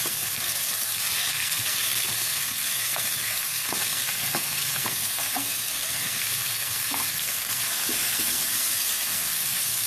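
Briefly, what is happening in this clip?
Freshly added diced vegetables sizzling steadily in hot oil in a karahi, stirred with a steel slotted spatula that scrapes and clicks against the pan now and then.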